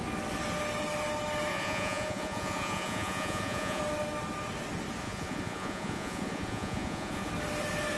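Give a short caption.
Thermwood CNC router's spindle running steadily while the machine cuts a 3/4-inch melamine sheet.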